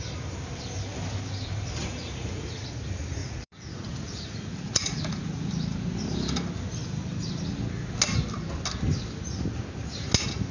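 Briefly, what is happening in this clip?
Hand tools clinking on a truck's steel axle spindle and brake parts.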